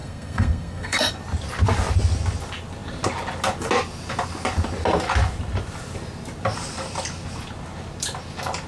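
Tableware being handled at a table: a string of separate clinks, knocks and clicks from plates, cutlery and a clear plastic food container being packed and closed.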